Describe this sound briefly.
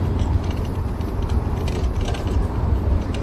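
A bicycle being ridden along city streets: a steady low rumble of rolling and wind runs throughout, with frequent light mechanical clicks from the bike.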